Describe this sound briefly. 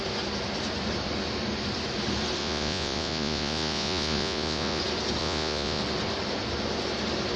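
Steady engine drone and road noise heard from inside a vehicle cruising on a highway, with a constant low hum.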